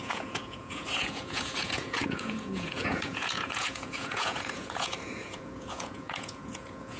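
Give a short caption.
Jumbo playing cards and their cardboard box being handled: faint, scattered rustles and clicks of card and cardboard.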